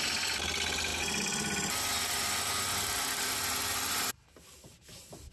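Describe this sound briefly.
A turning tool cutting into a square wood blank spinning on a wood lathe.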